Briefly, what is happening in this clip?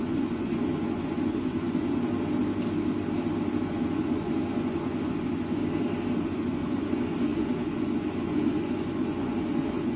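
Belmash floor-standing drill press with a variator drive, its 1100 W induction motor running at a raised speed with a steady hum while a 1.5 mm bit drills into a metal tube.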